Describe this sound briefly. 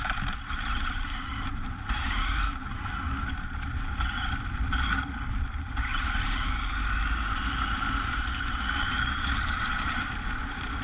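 Onboard sound of a radio-controlled car driving on a road: a steady motor and gear whine, with a higher whine that rises and holds with speed, over a low rumble from the tyres and running gear.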